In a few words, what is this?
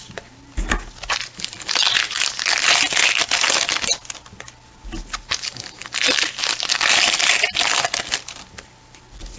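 card packs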